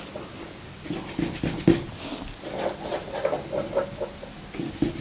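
A paintbrush laying gouache onto cardboard: faint, irregular scratchy strokes starting about a second in.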